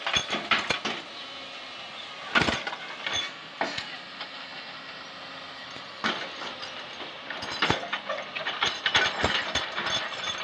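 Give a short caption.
Car moving over a rough dirt track, heard from inside the cabin.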